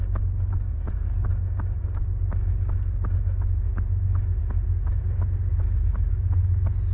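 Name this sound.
footsteps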